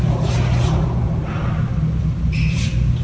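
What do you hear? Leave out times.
A road bike being pulled by a bungee cord hooked to the bottom of its front wheel and rolling a short way across a hard floor, with clicks and handling noise over a low room hum.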